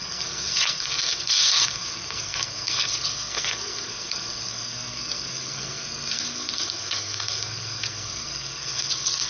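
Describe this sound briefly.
Cardstock and patterned paper rustling and scraping in short, irregular bursts as tags and cards are slid in and out of the pockets of a handmade paper folio.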